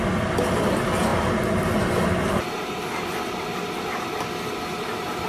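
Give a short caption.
Saucepan of water boiling on the stove under a steady background hum.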